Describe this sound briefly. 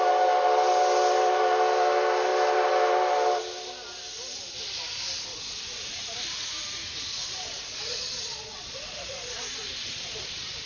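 JNR Class C56 steam locomotive (C56 160) moving slowly with its cylinder drain cocks open, steam blowing out in repeated loud bursts of hissing.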